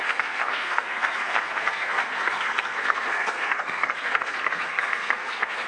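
Audience applauding steadily, many hands clapping at once.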